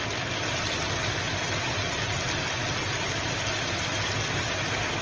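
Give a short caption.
Chicken breast pieces simmering in sauce in a frying pan on a gas hob, a steady sizzle.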